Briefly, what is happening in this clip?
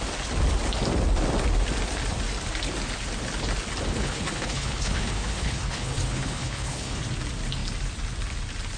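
Steady rain with thunder.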